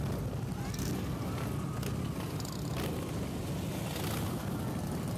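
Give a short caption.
A line of big cruiser and touring motorcycles riding slowly past one after another, their engines running in a steady, loud, deep rumble.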